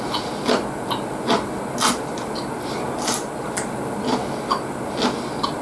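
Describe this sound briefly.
Close-miked chewing: a person eating.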